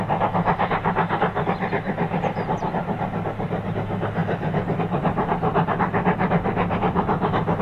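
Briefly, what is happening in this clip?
GWR 57xx-class pannier tank steam locomotive No. 7714 working hard, its exhaust beating in a fast, steady rhythm.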